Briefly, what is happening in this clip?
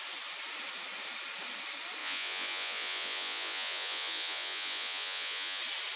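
Steam locomotive 03 1010 venting steam at its cylinder.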